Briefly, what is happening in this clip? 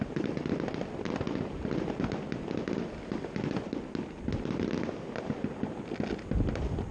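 Fireworks going off.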